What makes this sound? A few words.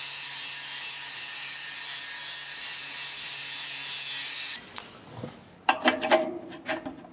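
angle grinder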